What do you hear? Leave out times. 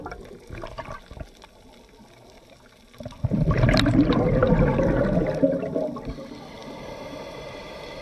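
Scuba breathing heard underwater through a regulator.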